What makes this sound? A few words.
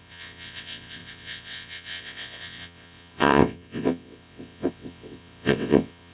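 marker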